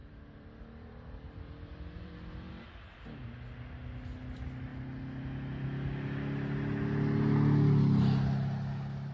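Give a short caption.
Opel Tigra 1.4 16V's naturally aspirated four-cylinder engine accelerating hard toward the listener, climbing in pitch through two gear changes.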